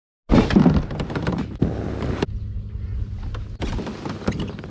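Half a second of silence, then a loud burst of knocks, thumps and rattles as gear and a caught bass are handled in a fishing kayak. A steady low hum then runs under scattered clicks and taps.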